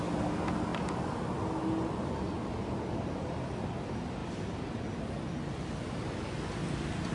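Steady roadside background noise: a constant hiss and low rumble with no distinct events.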